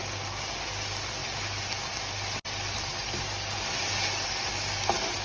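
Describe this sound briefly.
Vegetables and shredded chicken stir-frying in a nonstick frying pan.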